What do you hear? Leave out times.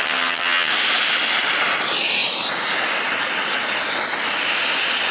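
Weco firework igniter stick burning with a steady rushing hiss that shifts in tone now and then.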